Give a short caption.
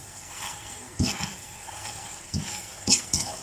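Tomato and seafood sauce simmering and bubbling in a frying pan. After a sudden cut, a serving utensil tosses spaghetti through the sauce, giving soft stirring noises and occasional sharp taps and scrapes against the pan.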